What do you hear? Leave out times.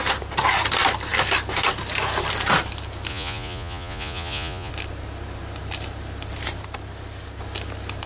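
Clear plastic blister packaging and a small plastic bag being handled: irregular clicks and taps.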